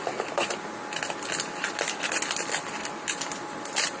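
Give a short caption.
Small plastic phone parts, spare batteries among them, being picked up and set down on a wooden table.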